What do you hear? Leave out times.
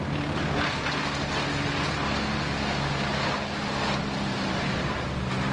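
Diesel engines of a towed wood chipper and a Bobcat S160 skid-steer loader running steadily.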